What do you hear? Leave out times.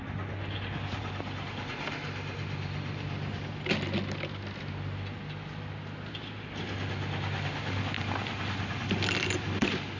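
A steady low engine hum that runs unchanged throughout, with a few sharp clicks and knocks on top.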